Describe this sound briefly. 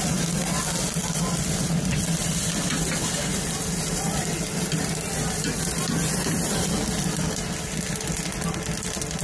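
Picanha (beef rump cap) sizzling on a ceramic kamado grill over burning charcoal, with a dense crackle of fat and fire.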